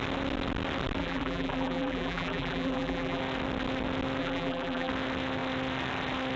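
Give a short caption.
Model airplane's motor and propeller heard from a camera on board: a loud, steady drone holding one pitch, over a heavy rush of wind noise.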